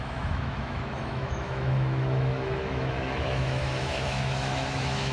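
Peterbilt 320 garbage truck's engine running steadily as the truck drives away, a continuous engine hum that is loudest about one and a half seconds in.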